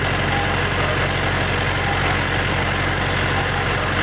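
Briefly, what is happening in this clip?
Tractor engine running at a steady speed as the tractor is driven across a tilled field, heard from the driver's seat as an even, unbroken low drone.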